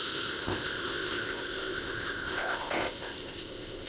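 Shredded cabbage and carrot sizzling in a nonstick pan while a wooden spatula stirs through them, with two light knocks of the spatula. The sizzle slowly fades, the flame just switched off.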